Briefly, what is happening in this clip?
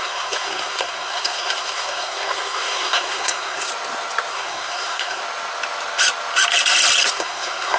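Cordless screwdriver running in several short bursts as it drives screws through metal ball-bearing drawer slides into a wooden cabinet, with clicks, knocks and metallic rattles of the slides and wood being handled between the bursts.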